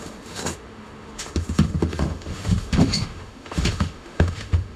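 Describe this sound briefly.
Irregular knocks, clatter and thumps of fishing gear and boots on a metal diamond-plate floor.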